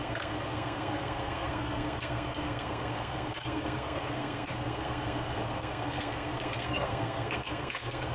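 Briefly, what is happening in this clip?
Glassblowing bench torch burning steadily: a continuous flame rush with a low hum underneath.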